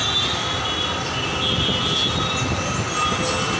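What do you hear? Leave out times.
Busy city road traffic: engines running.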